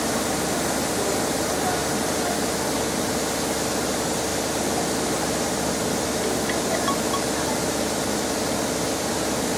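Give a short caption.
Steady rushing machine noise with a constant hum underneath, from factory machinery around a fiber laser cutting machine. It holds unchanged throughout.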